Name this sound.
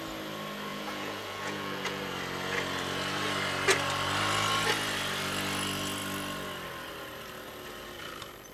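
vehicle engine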